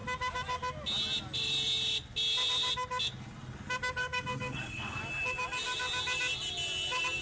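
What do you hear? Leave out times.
Vehicle horns honking over a shouting crowd.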